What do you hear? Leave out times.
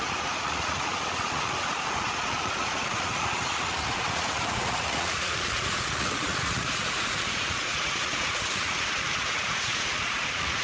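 Wind rushing over the microphone of a moving motorcycle, over the steady drone of its engine and tyres on the road.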